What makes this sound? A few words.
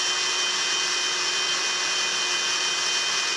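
cordless drill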